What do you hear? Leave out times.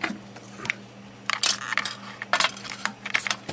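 Irregular clicks and light clatter of small tools and parts being handled on a workbench during soldering work, a dozen or so sharp knocks scattered through.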